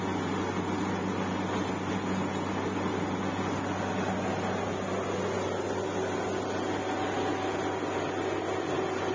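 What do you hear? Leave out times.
Truck-mounted borewell drilling rig running under load, its engine and air compressor giving a loud, steady drone while the drill blows out a spray of water and rock cuttings.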